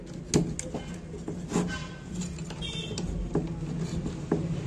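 Scattered small clicks and knocks from hands handling wires and a plastic connector on a CRT TV chassis board, about five in all, over a faint steady low hum.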